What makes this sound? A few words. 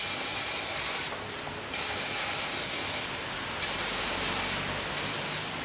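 spray can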